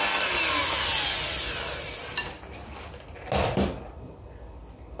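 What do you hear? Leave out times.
Electric hand mixer running on low speed, its beaters churning thick cake batter.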